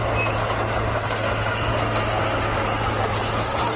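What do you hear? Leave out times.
Heavy diesel earthmoving machinery running steadily.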